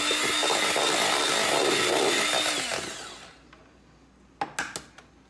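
Electric hand mixer running in a bowl of pound cake batter, beating in an egg, switched off about two and a half seconds in. A couple of sharp knocks follow near the end.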